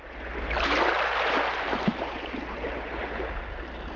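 Small waves washing onto a pebble beach over a steady low rumble. The wash swells loudest about a second in, then settles to a steady hiss.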